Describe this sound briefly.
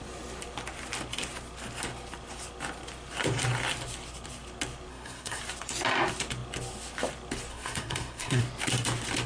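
Fingers pressing pizza dough into a disposable aluminium foil pan, the thin foil crinkling and clicking in irregular taps.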